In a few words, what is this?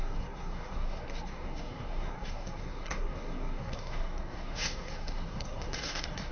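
card pack wrapper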